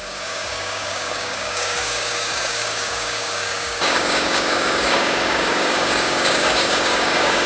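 A shop vacuum whines steadily as it sucks valve cleaner and loosened carbon out of an engine intake port. About four seconds in it gives way to a louder, steady hiss from a compressed-air media blaster shooting baking soda at the intake valves to blast off the remaining carbon.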